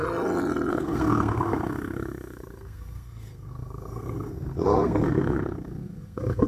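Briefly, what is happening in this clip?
Lions snarling.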